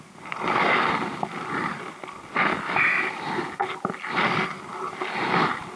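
Kayak paddle strokes: the blades dip and pull through the water in a steady rhythm, about one stroke every second and a half, with a few sharp knocks.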